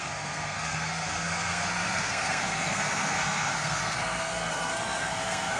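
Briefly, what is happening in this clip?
Road traffic: a car and a small box truck driving toward the microphone, their engine hum and tyre noise growing steadily louder as they approach.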